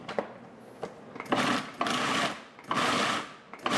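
Food processor motor pulsed in four short bursts of about half a second each, starting about one and a half seconds in, chopping a thick mix of beans, vegetables and oats.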